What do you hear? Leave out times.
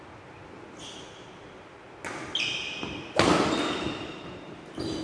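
Badminton doubles rally.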